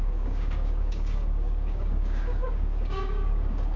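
Steady low rumble of a bus's diesel engine running, heard from inside the passenger deck. A short pitched sound comes about three seconds in.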